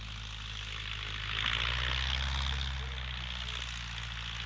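Single-engine Cub bush plane's engine and propeller running with a steady low drone, swelling louder for a second or two near the middle before easing back.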